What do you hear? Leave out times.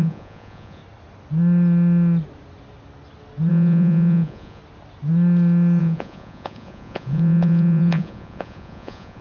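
A mobile phone's vibrate alert buzzing in a regular pattern.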